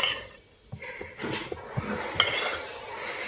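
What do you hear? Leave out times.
Metal fork and spoon scraping and clinking against a plate while mixing rice, with three sharper clinks.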